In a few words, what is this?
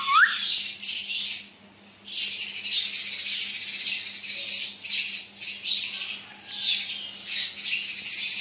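parakeet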